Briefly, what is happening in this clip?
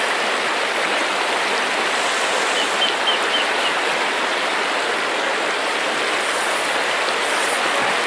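Steady rush of a swift, shallow stream running over a stony riffle.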